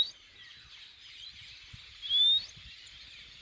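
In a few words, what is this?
human whistle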